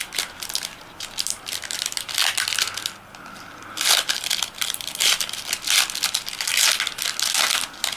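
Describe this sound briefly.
Trading card pack wrapper being torn open and crinkled by hand: irregular crackling and rustling.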